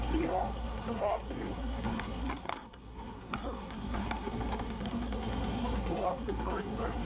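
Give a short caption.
A steady low machine hum, with faint, indistinct voice-like sounds over it.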